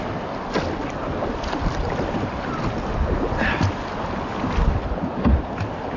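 Steady rush of river water around an open canoe nearing a weir, with wind on the microphone and a few low knocks in the second half.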